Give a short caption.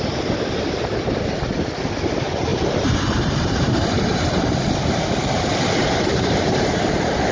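Ocean surf washing onto a sandy beach, a steady rush of breaking waves.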